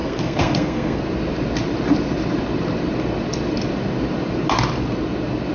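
Steady hum of operating-room ventilation and equipment, with a handful of sharp plastic clicks as a surgical instrument and the camera are taken out of the surgical robot's arms. The loudest is a double click nearly five seconds in.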